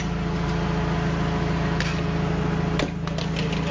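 Forklift engine running steadily while it holds a side-by-side up on its forks, with two sharp knocks about two and three seconds in.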